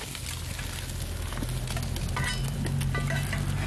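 Eggs, bacon and vegetables sizzling and frying on a hot steel plancha over an open wood fire, with a low steady hum underneath. A metal spatula scrapes on the plate a couple of times in the second half.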